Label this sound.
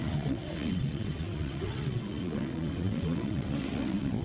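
motorcycle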